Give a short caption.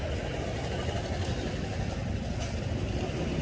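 Steady low engine rumble, running evenly.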